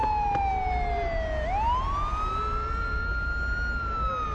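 Emergency vehicle siren in a slow wail: one tone slowly falls, sweeps quickly back up a little under two seconds in, holds, and begins to fall again.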